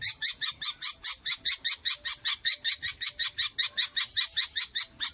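Budgerigar screaming: a rapid, even string of shrill calls, about seven a second, from a freshly bathed bird protesting at being held.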